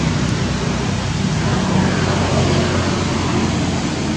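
A steady low motor hum under an even hiss, holding the same level throughout.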